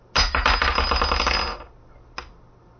Sound effects > Objects / House appliances
OBJKey-Blue Snowball Microphone, CU Antique, Drop, Pick Up Nicholas Judy TDC
An antique key dropping and picking up.
foley, Blue-Snowball, Blue-brand, key, antique, pick-up, drop